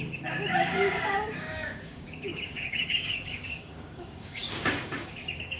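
Lovebird chick making fast, chattering begging calls in three bouts while it is fed from a syringe. A short noise breaks in just before five seconds.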